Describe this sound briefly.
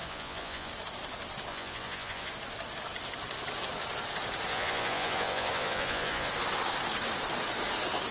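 Aster Gauge One live-steam model of a Bulleid 'Battle of Britain' class locomotive running with a 17-coach train.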